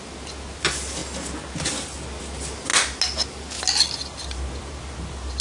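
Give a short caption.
Scattered light clicks and clinks as a steel ruler and a small wooden height gauge with a plexiglass face are handled and fitted together.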